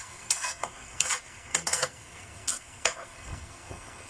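Metal spatula stirring and scraping through chicken and gourd in a nonstick frying pan, a series of short, irregular scrapes against the pan. The sauce in the pan has just thickened with cornstarch.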